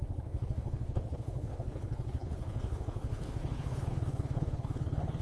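Suzuki Bandit motorcycle's inline-four engine running steadily, a continuous rumble.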